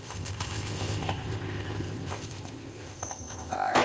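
A low engine hum swells over the first second and then slowly fades, like a motor vehicle going by. A sharp click a little over a second in and a knock near the end come from the hammer drill being handled in its plastic carry case.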